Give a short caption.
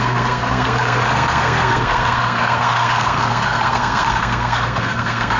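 A steady low mechanical hum like a motor running, with background noise over it.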